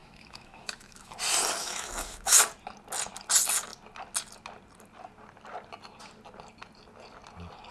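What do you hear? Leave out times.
Close-miked eating.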